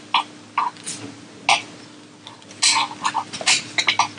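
Plastic vacuum attachment pieces clicking and knocking together as they are fitted onto a vacuum hose: a few scattered clicks, then a quicker run of small taps from about three seconds in.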